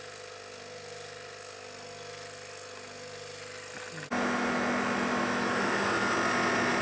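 A steady mechanical hum with a few steady tones. About four seconds in it jumps suddenly to a louder, steady running sound with a hum and a whine: the refrigeration condensing unit running, with its new Maneurop compressor and condenser fans.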